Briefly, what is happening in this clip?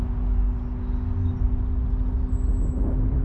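Car being driven: steady engine hum and road-noise rumble.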